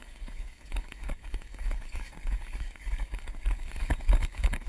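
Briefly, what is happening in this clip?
Running footsteps on grass and dirt, heard as quick, irregular thumps and knocks while the runner's gear and body-worn camera jolt with each stride.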